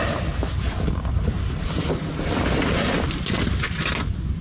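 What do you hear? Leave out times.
Rustling of a winter jacket and fishing gear being handled, in two stretches with a few light clicks, over a steady low hum.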